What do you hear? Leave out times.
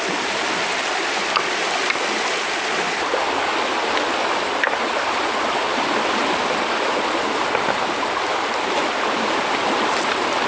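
Stream water rushing steadily over a stony bed, with a few sharp clicks of river stones knocked against each other as they are handled.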